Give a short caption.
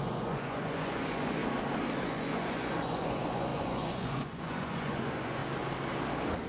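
Wood-Mizer LT15 Wide portable band sawmill running under power, a steady engine hum under a loud hiss of the band blade.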